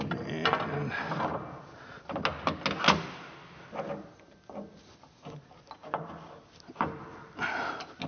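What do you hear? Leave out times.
Steel lead screw and feed rod being slid forward into a lathe's quick-change gearbox end, with their end gears worked into mesh by hand: irregular metallic rattling and scraping.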